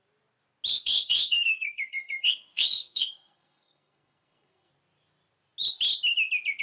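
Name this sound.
bird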